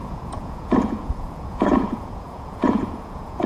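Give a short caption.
Raduga R10R 10 cc two-stroke glow-plug model aircraft engine, fitted with a muffler, hand-started by flicking the propeller.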